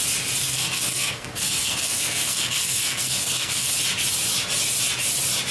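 Half a stick of charcoal laid flat and scrubbed back and forth over drawing paper, a dry scratchy rubbing in quick even strokes, about two or three a second, with a short break about one and a half seconds in. This is the laying of an even gray base tone over the whole sheet.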